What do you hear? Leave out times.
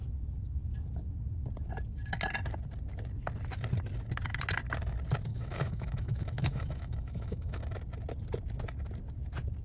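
Irregular light clicks and clinks of a golf cart motor's brush holder, carbon brushes and brush springs being handled and seated into the motor's end housing, over a steady low hum.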